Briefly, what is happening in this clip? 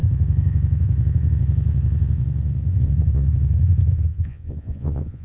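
Motorcycle engine running with a steady, deep drone.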